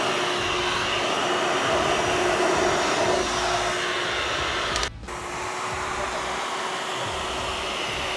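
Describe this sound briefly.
Miele Triflex HX1 cordless vacuum running in handheld mode with a crevice nozzle, sucking up spilled grounds: a steady motor whine over rushing air.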